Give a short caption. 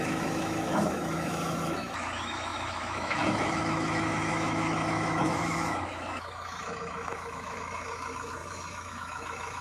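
JCB 3DX backhoe loader's diesel engine running steadily.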